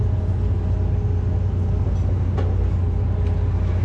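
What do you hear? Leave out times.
Hitachi ZX210F-5G excavator heard from inside its cab, its diesel engine and hydraulics running steadily as it digs mud from a ditch.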